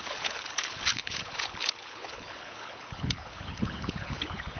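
Water spattering and splashing for about two seconds as a wet dog shakes itself off in a shallow river. Then the river ripples steadily over gravel, with wind rumbling on the microphone from about three seconds in.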